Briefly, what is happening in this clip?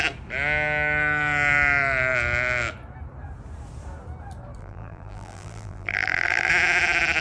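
Dorper sheep bleating: about five long, drawn-out bleats, some higher-pitched and some lower, with short pauses between them.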